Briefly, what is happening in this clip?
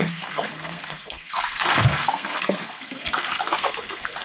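Water splashing and sloshing in irregular bursts.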